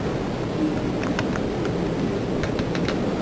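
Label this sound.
screwdriver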